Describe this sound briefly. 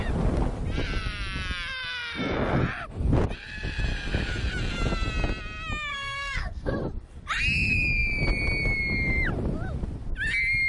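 Young girls screaming on a Slingshot reverse-bungee ride: a string of long, high-pitched screams, several falling in pitch as they end, with short breaks between them. Wind rushes over the microphone throughout.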